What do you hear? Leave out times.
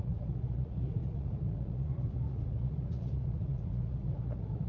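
JR Kyushu 817 series electric multiple unit running at a steady speed: a loud, even rumble of wheels and running gear on the rails, with a few faint clicks.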